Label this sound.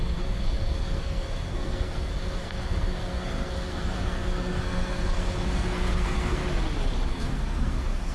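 car engine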